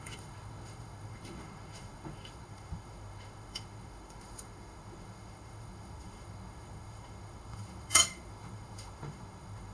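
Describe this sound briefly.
A person chewing food and eating with a fork from a bowl, with scattered small clicks over a steady low hum.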